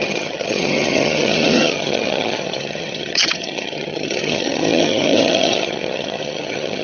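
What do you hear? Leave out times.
Off-road racing motorcycle engine heard from on board the rider's own bike, revving up and falling back again and again as the rider works the throttle and gears over rough dirt.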